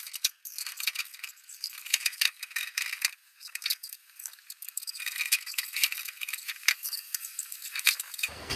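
Light metallic clinks and rattles of the bike box's sheet-metal lid panel as it is lifted and manoeuvred into place. About eight and a half seconds in, the sound changes abruptly to a steady low rumbling noise.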